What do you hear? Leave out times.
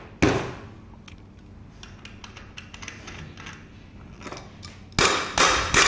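Scattered knocks and clicks of a scooter's front wheel and axle hardware being handled and fitted into the metal fork.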